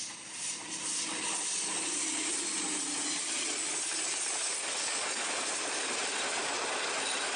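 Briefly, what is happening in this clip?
Passenger train led by a ZCU-20 diesel-electric locomotive passing close on a curve.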